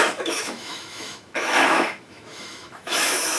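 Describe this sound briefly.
A person breathing hard while inflating a large balloon by mouth.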